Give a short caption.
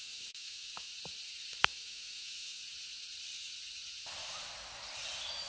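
Steady hiss of water running in a shallow forest stream.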